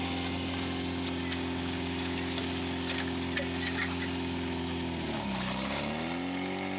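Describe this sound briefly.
Portable fire pump's petrol engine running steadily.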